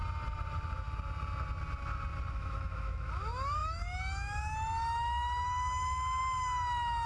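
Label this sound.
siren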